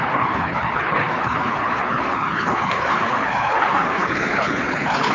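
Diesel freight locomotive approaching at low speed, its engine making a steady rumble.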